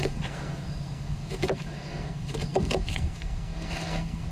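Kitchen knife chopping an onion on a paper plate on a wooden picnic table: a handful of irregular knocks, over a steady low hum.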